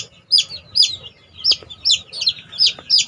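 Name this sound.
chicks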